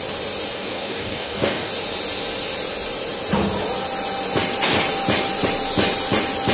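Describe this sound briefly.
Metal lathe running with a motorcycle wheel hub mounted on it, a steady mechanical noise.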